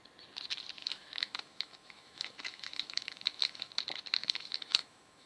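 A small clear plastic bag crinkling as fingers squeeze and work it, in a quick run of crackles that stops about five seconds in.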